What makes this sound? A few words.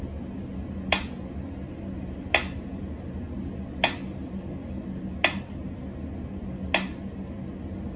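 metronome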